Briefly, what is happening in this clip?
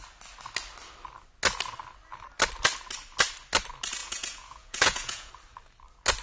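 Paintball markers firing.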